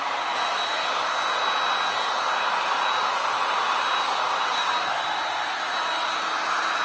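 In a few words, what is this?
heat gun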